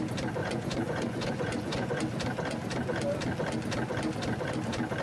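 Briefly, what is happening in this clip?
Burrell Gold Medal Tractor steam engine running steadily, its crosshead, connecting rod and valve gear clattering in a fast, even rhythm.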